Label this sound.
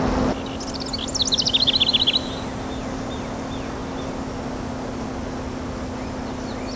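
songbird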